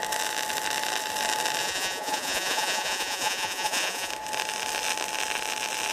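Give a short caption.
Semiautomatic MIG welding arc running at high current and voltage, a steady even hiss without breaks, over a steady high whine.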